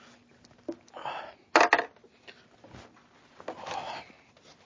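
Low voices in a quiet room, with a sharp clattering knock about two seconds in.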